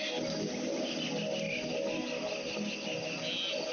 cologne, stadtgarten, parkradio installation
temporäre parkradio installation im rahmen von plan06 - artist: fs
project: klang raum garten/ sound in public spaces - in & outdoor nearfield recordings
6 May 2008, 21:56